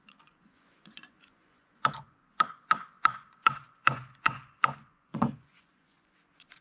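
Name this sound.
saw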